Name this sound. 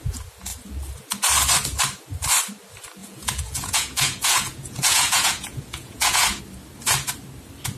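twisty puzzle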